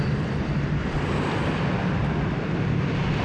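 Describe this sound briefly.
A motor engine running steadily with a low, even hum. A few brief faint high-pitched sounds come now and then.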